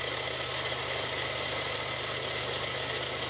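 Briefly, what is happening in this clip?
Vertical milling machine running.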